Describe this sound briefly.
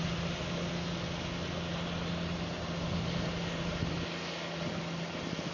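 The Caterpillar C7 diesel engine of a Ford F750 water truck running as the truck drives, with its low hum dropping away and coming back several times. Early on there is the hiss of water spraying from the truck onto gravel.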